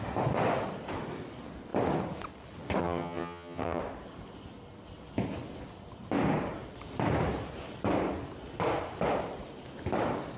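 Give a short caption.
Stiletto heels of leather knee-high boots clicking on a hard studio floor.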